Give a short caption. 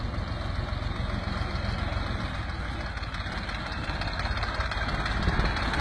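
A train running on its track.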